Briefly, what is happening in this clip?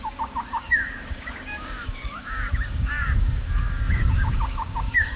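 Galahs calling.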